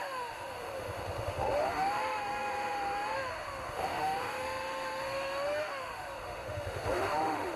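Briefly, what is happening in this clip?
An engine idling steadily.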